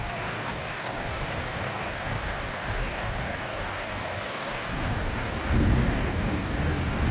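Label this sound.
rain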